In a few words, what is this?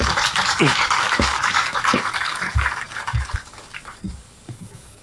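applause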